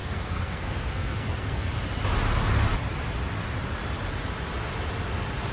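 City street traffic: a steady low rumble of road vehicles, with a louder rushing swell for under a second around the middle.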